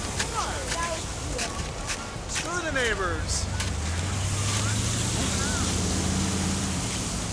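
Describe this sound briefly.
Outdoor ambience.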